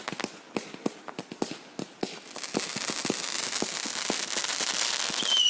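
Fireworks going off in quick succession: sharp pops and bangs several times a second, building into a dense crackling, with shrill whistles gliding slightly downward in pitch coming in near the end.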